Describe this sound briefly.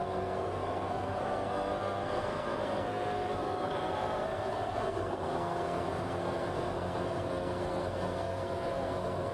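Spec Racer Ford Gen3's Ford 1.6-litre four-cylinder engine running hard at racing speed, heard from the cockpit.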